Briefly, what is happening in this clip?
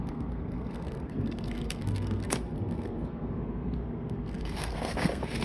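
Handling sounds of a tissue-paper-wrapped package and a cardboard box.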